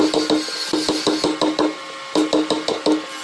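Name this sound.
chisel and mallet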